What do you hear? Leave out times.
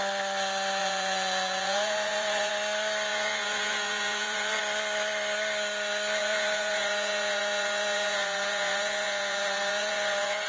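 Gasoline chainsaw running at steady high revs while felling a pine.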